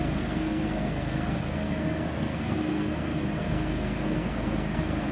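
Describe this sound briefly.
Hurricane X3 stand-on leaf blower running steadily, its engine hum with a strong rush of air blowing leaves.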